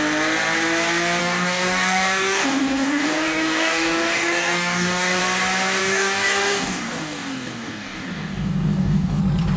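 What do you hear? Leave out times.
Twin-turbo Toyota 2JZ inline-six in a land-speed streamliner on a hub dyno, pulling through the gears.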